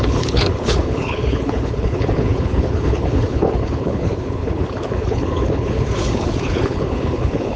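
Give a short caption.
Fishing boat's engine running steadily under way, with wind on the microphone.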